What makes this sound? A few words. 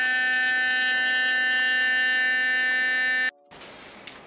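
electric toothbrush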